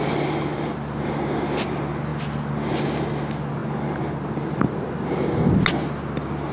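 An iron clubface striking a golf ball on a short chip shot: a sharp click. A second, fainter click comes about a second before it, over a quiet outdoor background.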